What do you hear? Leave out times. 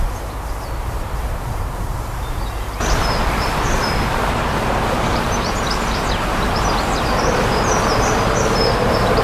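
Small birds chirping and singing over a low wind rumble on the microphone.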